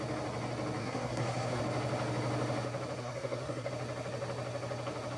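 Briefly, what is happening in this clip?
Vertical milling machine running with a carbide end mill side-milling the edge of a metal base plate.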